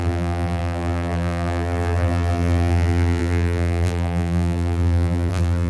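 Steady low machine hum of workshop equipment, with a few faint clicks about three and a half seconds in and near the end.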